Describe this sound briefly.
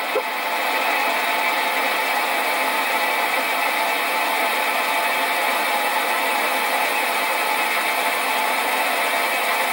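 Sieg SC4 bench lathe running steadily while it takes a facing cut on a cylinder casting under the cross-slide power feed.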